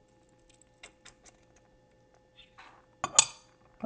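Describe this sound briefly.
Small metallic clicks and taps from a brass pin-in-pin lock cylinder as its plug is pushed out with a follower bar.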